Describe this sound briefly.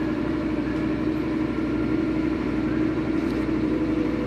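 Steady mechanical hum of a running motor, a constant low drone that never changes.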